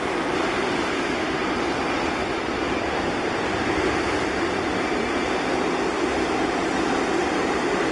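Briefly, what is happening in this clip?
Boeing 747 jet engines running at low taxi power: a steady, unbroken jet noise.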